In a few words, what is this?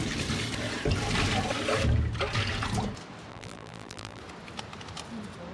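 faucet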